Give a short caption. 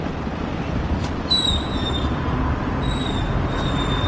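Steady road and traffic noise from driving through city streets.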